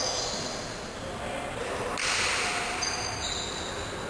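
A basketball hitting hard twice, about two seconds in and again near the end, each ringing on in a large echoing gymnasium, over the indistinct voices of players.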